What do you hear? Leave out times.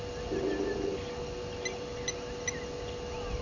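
Birds calling at a waterhole.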